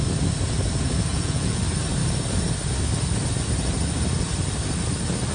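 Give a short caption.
Wind buffeting a camera's microphone held out of a car moving at highway speed: a steady, loud low rumble with road noise underneath.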